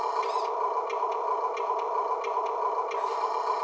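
Amewi Arocs 2651 RC tipper truck's built-in sound module playing a steady diesel-engine idle through its small speaker, with light ticks about twice a second.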